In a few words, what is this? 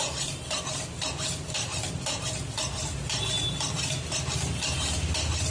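knife sharpening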